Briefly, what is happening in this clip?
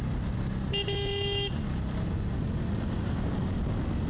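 Single-cylinder Bajaj Pulsar N160 riding at speed, with heavy wind rumble on the microphone.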